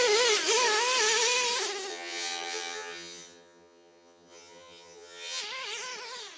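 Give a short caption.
Traxxas T-Maxx nitro RC truck's modified 3.3 two-stroke glow engine buzzing through a drilled-out resonator pipe, revving up and down again and again.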